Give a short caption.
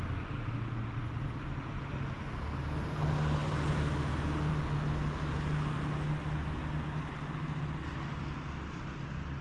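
Street traffic.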